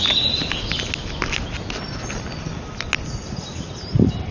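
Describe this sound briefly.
Birds chirping and singing outdoors in a series of short, varied calls.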